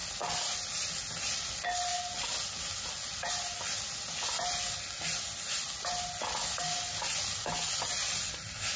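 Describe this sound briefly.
Herb paste sizzling in oil in a pot.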